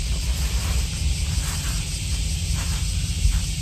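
Steady high hiss of a summer cicada chorus, with a cat faintly lapping water from a bucket in short irregular licks.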